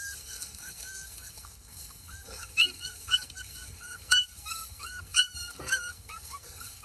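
Puppies whimpering in a rapid string of short, high cries, about three a second, with several louder yelps in the middle.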